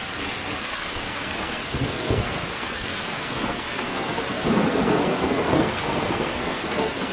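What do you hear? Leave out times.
Steady heavy rain with several rolls of thunder rumbling through it.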